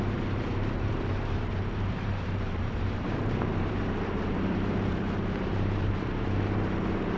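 Steady drone of a propeller aeroplane's engine, its tone shifting slightly a couple of times, over the hiss and hum of an old film soundtrack.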